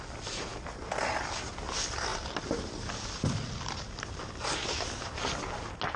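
Hockey skate blades scraping and carving on rink ice, with several sharp clacks of sticks and pucks. The loudest knock comes about three seconds in.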